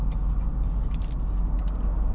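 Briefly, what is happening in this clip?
Steady low rumble inside a car cabin, with faint scattered clicks of someone chewing a burger.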